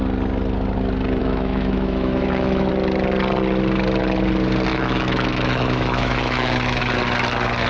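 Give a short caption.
An aircraft engine droning overhead, its steady hum growing louder and brighter over the stretch as it comes closer.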